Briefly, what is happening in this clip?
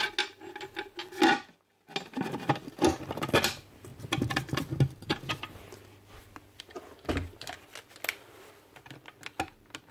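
Clatter and knocks of a plastic transformer lid being handled and fitted.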